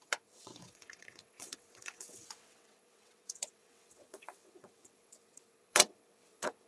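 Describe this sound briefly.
Small magnetic balls clicking and snapping against each other as they are pulled apart and set in place.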